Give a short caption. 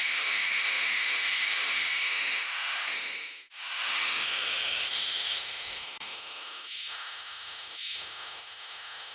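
Angle grinder grinding the steel of an old rusty axe head held in a vise: a continuous hissing grind of disc on metal.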